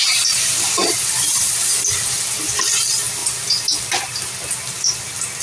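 Saba bananas frying in a wok of hot oil: a hiss of sizzling with scattered pops and crackles, swelling louder at the start and again about five seconds in as tongs turn the bananas.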